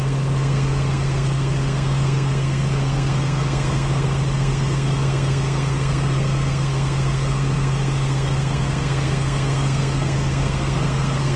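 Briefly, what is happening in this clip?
Helicopter in flight: a loud, steady drone of rotor and engine, with a strong deep hum that holds one pitch.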